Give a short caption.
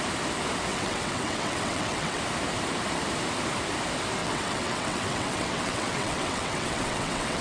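River rapids: a steady, dense rush of fast-moving water.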